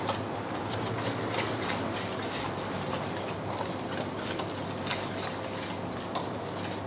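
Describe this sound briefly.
Wire whisk beating a thick spice-and-yogurt marinade in a stainless steel bowl.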